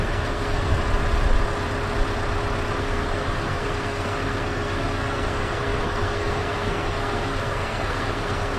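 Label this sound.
truck engine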